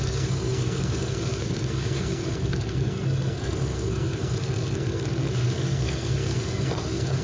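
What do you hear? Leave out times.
A steady low mechanical hum dominates. Over it, a spatula stirs and scrapes fried rice in a nonstick pan, heard as a few faint scrapes and taps.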